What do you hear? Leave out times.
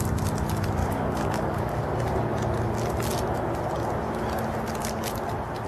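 Scattered small dry snaps and crackles of twigs and kindling being processed for a campfire, over a steady low background rumble.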